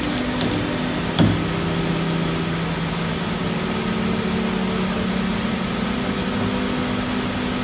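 Hand screwdriver turning a machine screw through a door lever's rose into the lockset, with a few small metallic clicks and one sharper click about one and a half seconds in. Under it is a steady low drone whose pitch shifts a few times.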